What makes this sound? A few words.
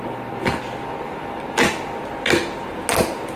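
slime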